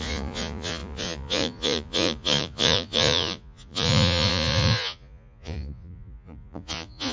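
Cordless drill boring screw holes into a fiberglass boat gunwale, run in quick repeated trigger bursts that rev up and down. Near the middle it runs steadily for about a second, then goes back to short bursts near the end.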